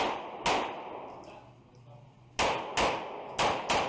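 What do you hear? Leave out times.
Semi-automatic pistol shots fired indoors in quick strings, each shot ringing off the range walls.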